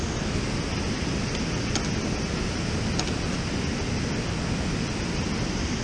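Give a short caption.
Steady rushing roar of water pouring over a low dam spillway and churning in the tailwater below it.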